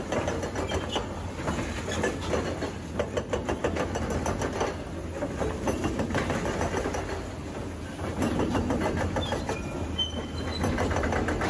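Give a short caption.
Excavators demolishing a concrete bridge.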